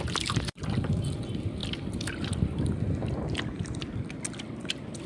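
Wind buffeting the microphone over water lapping against a small outrigger boat, with scattered light clicks. The sound cuts out for an instant just under half a second in.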